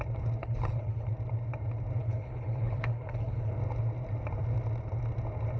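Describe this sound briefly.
Bicycle riding noise picked up through a handlebar-mounted GoPro Hero 4: a loud, steady low rumble of wind and road vibration, with scattered clicks and knocks from bumps in the damp pavement.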